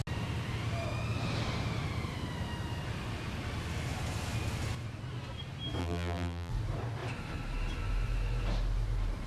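Hyster forklift engine running while it carries a heavy milling machine on its forks. About one and a half seconds in, a whine rises and falls in pitch, and near the end the engine note grows deeper and stronger for a couple of seconds.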